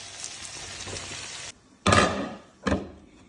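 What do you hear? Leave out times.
Kitchen prep sounds: a knife cutting vegetables on a wooden chopping board, with irregular knocks and scrapes and a couple of stretches of steady hiss.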